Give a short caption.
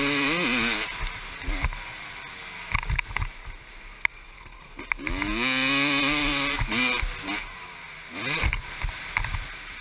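1996 Honda CR250's two-stroke single-cylinder engine revving up and falling back again and again as the bike is ridden hard around a motocross track, with wind rushing over the microphone and scattered knocks from the rough ground.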